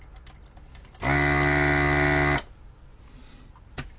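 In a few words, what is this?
desoldering gun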